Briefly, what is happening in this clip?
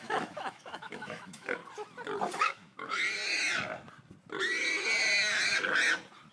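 Small black hog squealing as a catch dog works it: three long, loud squeals.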